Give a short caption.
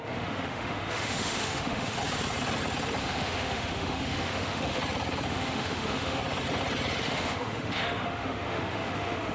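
Homemade engine-driven circular sawmill ripping a log lengthwise, its pitch wavering up and down as the blade loads in the cut.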